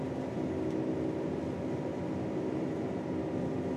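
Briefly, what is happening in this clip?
John Deere S790 combine running steadily while harvesting soybeans, heard from inside the cab: a constant machine drone with a steady hum of several tones.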